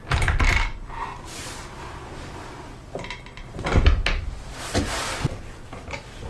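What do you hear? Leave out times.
Handling noise from a wooden sliding jig fitted with an angle grinder: a series of rasping, rubbing strokes as the carriage slides on its steel rods and the mount is worked on.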